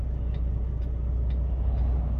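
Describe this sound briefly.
Inside a Kenworth T680 cab at highway speed: the steady low drone of the diesel engine and road noise.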